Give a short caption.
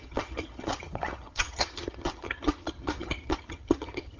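A person chewing, picked up close by a collar mic, on a spicy shrimp roll topped with chili and peanuts: a dense run of small crunches and clicks.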